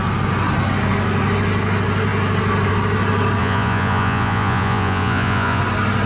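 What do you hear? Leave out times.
Pickup truck engine and road noise heard from inside the cab while driving, a steady low drone.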